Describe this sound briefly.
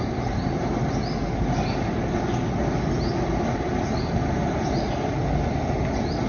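Steady rushing roar of the gas burner under a large pot of simmering chicken kurma.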